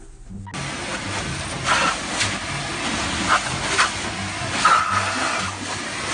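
Pet dryer blowing air through a hose nozzle onto a wet dog: a loud, steady rushing hiss that starts about half a second in, with several short sharp sounds over it.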